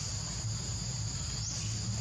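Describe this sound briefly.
Outdoor ambience dominated by a steady high-pitched insect drone.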